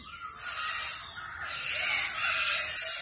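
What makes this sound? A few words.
cockatoo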